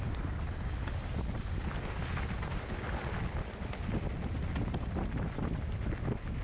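Strong wind buffeting the microphone: a loud, continuous, gusting rumble.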